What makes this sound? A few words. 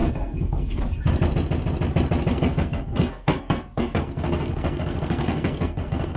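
hand strikes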